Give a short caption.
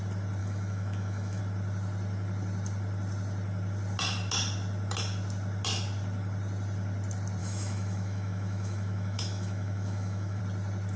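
A metal spoon clinking against a ceramic plate as rice and chicken are scooped up.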